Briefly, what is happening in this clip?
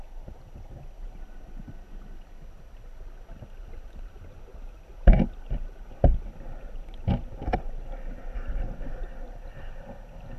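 Flowing creek water heard underwater through a camera's waterproof housing, a steady muffled rush.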